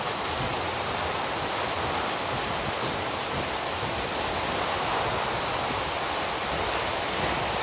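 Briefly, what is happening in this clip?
Heavy downpour: a steady hiss of rain pouring onto the street and roofs, with water running off the roof edge.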